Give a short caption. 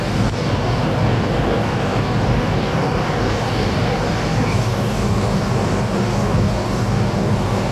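TIG welding a fillet weld with filler rod on 3 mm stainless (chrome-nickel) steel: a steady hiss with a low hum underneath that stays at one level throughout, over the constant noise of the running welding equipment.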